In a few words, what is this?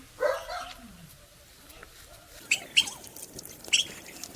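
animal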